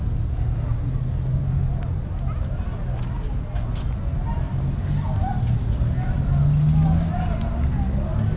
San Jorge, La Paz, Bolivia - 6 de Agosto
por Fernando Hidalgo
4 August 2012, 18:39